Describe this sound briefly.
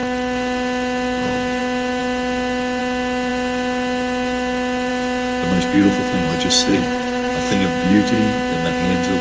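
A faint, steady hum with a stack of even overtones.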